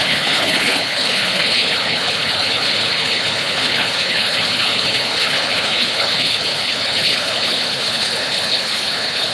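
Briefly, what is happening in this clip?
Police Eurocopter EC135 helicopter running on the ground with its rotor turning: a steady turbine roar and whine.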